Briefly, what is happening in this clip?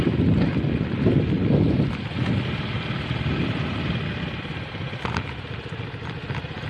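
Small motorcycle engine running as it rides over a rough dirt and gravel track, with wind on the microphone and a few knocks from the bumps.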